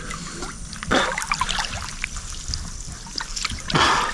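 Water splashing and trickling while a fishing net is worked in the water, with two louder splashes, one about a second in and one near the end.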